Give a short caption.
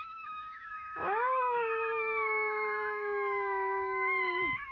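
A baby girl vocalizing: a couple of short, high squeals.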